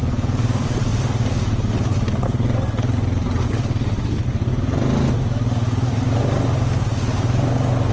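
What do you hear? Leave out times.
ATV engine running unevenly over the muddy trail.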